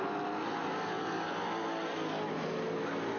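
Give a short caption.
Street stock race car engines running hard around a dirt oval, several at once. Loud and steady throughout.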